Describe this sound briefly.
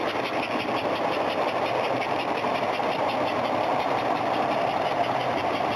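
S gauge model freight train running on the track, pulled by a custom NYC 4-8-2 Mohawk locomotive built from an American Flyer Hudson: a steady whir of motor and wheels with a fast, even clicking as the cars roll past.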